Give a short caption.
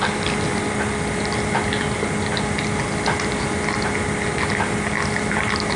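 Great Dane puppy chewing and mouthing a marshmallow: faint, irregular clicks and smacks of its jaws, over a steady low electrical hum.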